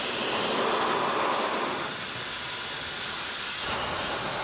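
Small high-speed brushless hair-dryer motor and impeller running at 12 volts, giving a steady hiss-like rush of air. The noise is the fan cutting the air; the motor itself is nearly silent.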